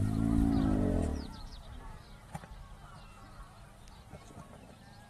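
Dromedary camel calling: one loud, low, drawn-out vocalisation of about a second and a half, rising then falling slightly in pitch.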